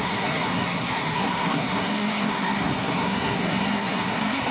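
Electric food processor running at a steady speed, its blade chopping raw beef mince with fresh herbs and chillies.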